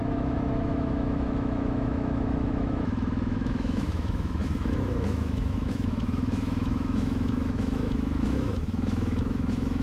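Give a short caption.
Yamaha Ténéré adventure motorcycle's engine running under way on a dirt track.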